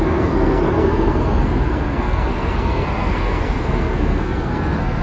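Steady city street traffic: a continuous mix of car and bus engines and tyres passing at a busy intersection.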